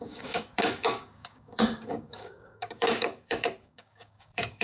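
Sharp, irregular clicks and clacks from hand tools and metal hardware being handled, coming in small clusters, about a dozen in all.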